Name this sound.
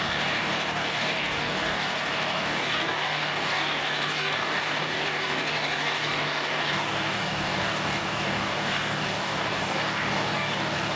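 diesel engine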